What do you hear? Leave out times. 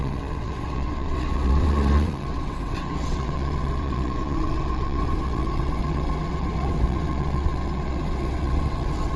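Diesel engine of an Iveco side-loader garbage truck idling.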